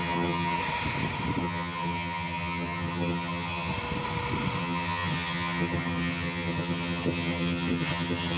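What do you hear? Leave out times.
Jet airliner turbofan engines running, a steady whine of several tones over a low, unsteady rumble.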